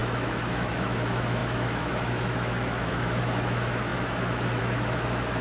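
A steady low hum over an even hiss, like a motor or fan running, with no separate knocks or calls.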